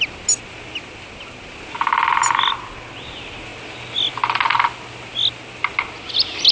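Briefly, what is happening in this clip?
Wild birds singing: a chorus of short high chirps with repeated high trills.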